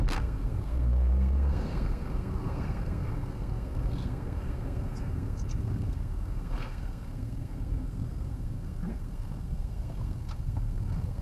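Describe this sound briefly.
Cabin noise of a Maruti Suzuki WagonR being driven: a steady low road-and-engine rumble, with a few heavier thumps and sharp knocks as the car goes over bumps.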